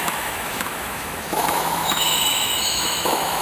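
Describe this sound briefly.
Tennis balls being struck by rackets and bouncing on an indoor court: sharp, irregular pops echoing under the dome roof, over a steady background noise.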